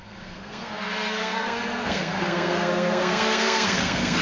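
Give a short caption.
Rally cars at full throttle on a special stage, one after another: engines rev high and drop sharply on gear changes and lifts, with gravel spraying from the tyres.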